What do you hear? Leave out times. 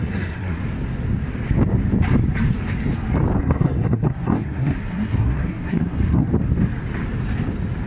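A train running along the track, heard from aboard a moving train: a steady heavy rumble broken by irregular clacks of wheels passing over rail joints.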